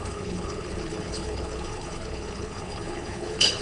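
Gravy simmering quietly in an iron kadai, a faint steady bubbling sizzle, with one short click about three and a half seconds in.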